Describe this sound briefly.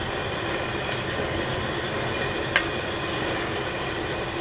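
Steady hiss of yoghurt-and-butter masala gravy cooking in a pot over a high gas flame.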